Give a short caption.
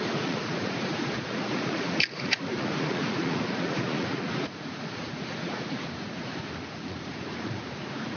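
Steady wind rushing through the trees and over the microphone.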